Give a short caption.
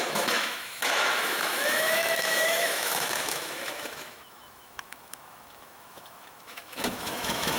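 Skateboard wheels rolling on concrete, with sharp clacks of the board striking the ground.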